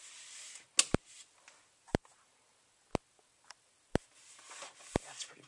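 Strobe of an EST 757-7A-HS fire alarm horn/strobe clicking once a second as it flashes, with the horn silent. A couple of louder stray clicks fall about half a second in and near the end.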